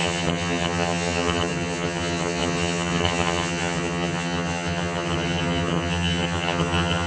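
Steady industrial drone with a low hum underneath, from a running flat-glass tempering furnace line and its machinery.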